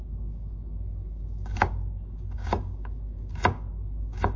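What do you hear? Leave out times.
Chef's knife chopping leafy greens and garlic cloves on a cutting board: sharp, irregular knocks of the blade on the board.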